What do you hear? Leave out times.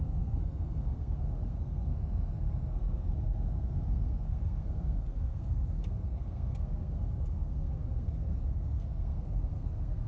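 Steady low rumble of road noise inside a moving car's cabin, with a few faint clicks.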